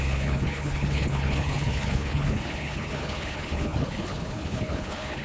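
A 4x4 vehicle driving along a rough dirt track, heard from inside: a steady low engine drone with road noise, easing a little about halfway through.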